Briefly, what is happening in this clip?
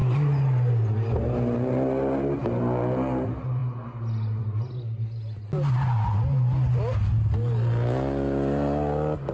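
Rally car engines run loud and hard as the cars pass. The engine note climbs and drops over and over as each car accelerates up through the gears.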